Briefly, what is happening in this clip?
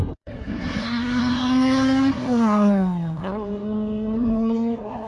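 Rally car engines at high revs on a tarmac stage.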